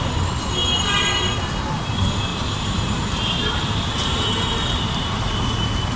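Busy street traffic noise, a steady rumble, with people's voices in the background.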